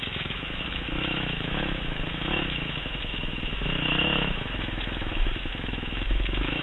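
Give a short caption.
Dirt bike engine heard from the rider's own machine, revving up and down with the throttle as it rides a rough trail. The pitch rises and falls repeatedly.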